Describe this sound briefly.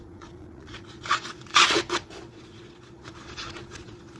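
Fresh ears of corn being husked by hand.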